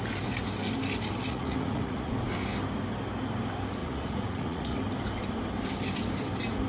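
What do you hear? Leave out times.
Soft wet kitchen sounds: rice and liquid being spooned and poured into a pressure cooker of layered chicken biryani, with brief scrapes and splashes at irregular moments over a steady low hum.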